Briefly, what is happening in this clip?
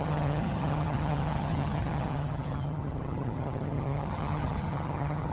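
Steady rush of road traffic and wind noise heard from a moving road bike, with a low rumble.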